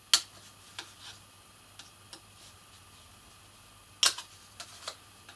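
Small pointed scissors snipping thin white card in short, faint, uneven cuts. Two sharper snips stand out, one under half a second in and one about a second and a half before the end, with quieter ticks between.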